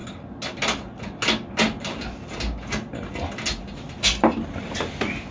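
Scattered light clicks and taps of hands working on a metal PC case, about a dozen at irregular intervals.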